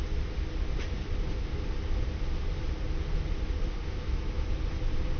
Soundscapes > Other
250710 11h45ish Baziège-Bram OMK1
Subject : On a travel form TLS to Carcassonne, here cut from Baziège to Bram. Date YMD : 2025 July 10. 11h45 ish. Location : In train Occitanie France. Soundman OKM 1 Weather : Processing : Trimmed in Audacity.
July, vehicle-ambience, Train, OKM1, FR-AV2, travel, Soundman, Juillet, Tascam, Binaural, France, field-recording, summer, 2025, SNCF